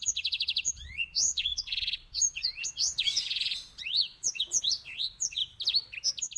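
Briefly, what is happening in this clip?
Grey singing finch (white-rumped seedeater) singing in bursts of fast, high rolling trills mixed with quick downward-sweeping notes.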